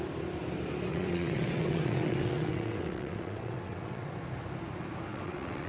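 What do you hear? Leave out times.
Street traffic, mostly motorcycles with an occasional car, passing one after another over a steady traffic hum; the sound swells and fades as each vehicle goes by.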